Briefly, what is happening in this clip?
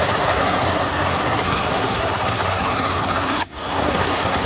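Elepaq EC3800CX petrol generator's engine running steadily, shaking the set, with low engine speed and low output current, symptoms that a bad governor spring can cause.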